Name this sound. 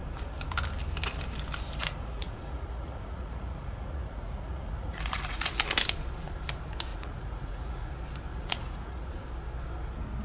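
packaging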